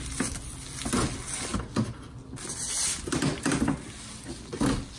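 A string of sharp plastic clicks and knocks, about eight of them, as plastic push-pin retainers are worked loose and pried out of a car's front undertray with a small hand tool. The loudest knocks come a little over a second in and near the end.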